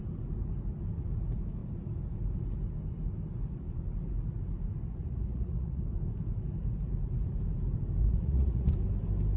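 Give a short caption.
Road noise inside a moving car: a steady low rumble of engine and tyres.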